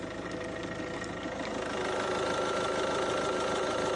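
Ford C-Max 1.6 TDCi four-cylinder diesel engine running steadily, fully warmed up with its coolant circulating during a flush. It grows somewhat louder about two seconds in.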